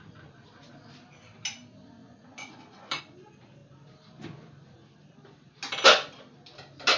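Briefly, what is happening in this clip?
Dishes and cutlery clattering and clinking in a kitchen sink during washing up: scattered knocks and clinks.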